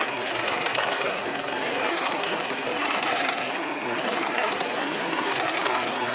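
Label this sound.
diesel locomotive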